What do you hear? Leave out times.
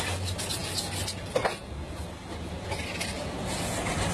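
Steady low rumble of road traffic, with scattered sharp clicks and knocks.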